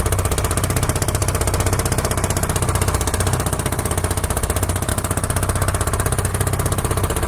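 Fishing boat's engine running steadily under way, a loud, fast, even knocking.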